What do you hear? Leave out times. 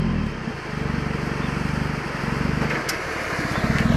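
GAZ Volga sedan's engine revving up and down again and again as its wheels spin in deep mud, the car stuck.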